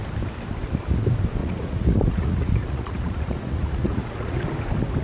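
Wind buffeting the microphone and water sloshing against a sea kayak's hull as it moves through choppy water, with small splashes and a brief knock about two seconds in.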